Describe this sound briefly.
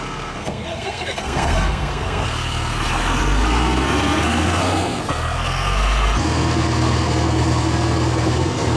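Sound of a heavy vehicle's engine idling and revving, dubbed onto push-along toy vehicles that make no engine noise of their own.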